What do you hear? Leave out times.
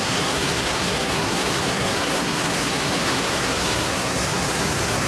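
Spokane Falls: a steady, loud rush of whitewater pouring over the falls and a dam spillway on the Spokane River.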